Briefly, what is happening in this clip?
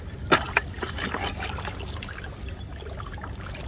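Water splashing and sloshing around a net fish trap and a plastic bucket as the catch is shaken from the net into the bucket, over a steady low rumble.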